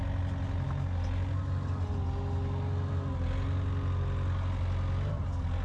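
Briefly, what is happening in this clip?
Engine of an earthmoving machine running steadily after starting.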